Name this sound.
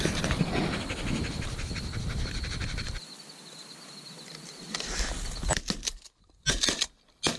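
dog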